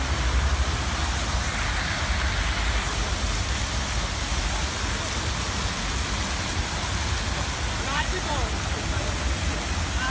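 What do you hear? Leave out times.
Multiple jets of an illuminated fountain spraying and splashing water back into the pool: a steady rushing hiss, over a constant low rumble.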